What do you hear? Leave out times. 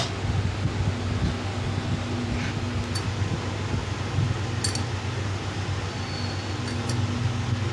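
Metal spoon clinking against an aluminium cooking pot several times as mutton masala is spooned onto biryani rice.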